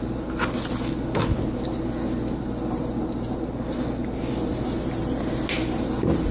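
A hand patting and pressing seasoning into a raw steak on a plastic cutting board: a few faint taps, then one loud slapping thump near the end. A steady low hum runs underneath.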